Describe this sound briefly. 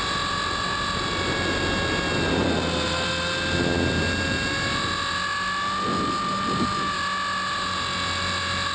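Trex 450-class electric RC helicopter in flight, heard from a camera on its frame: a steady high motor and gear whine over rotor noise.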